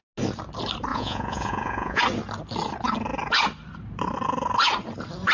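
French bulldog growling, broken by several short, sharp barks.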